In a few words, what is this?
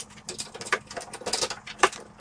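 metal parts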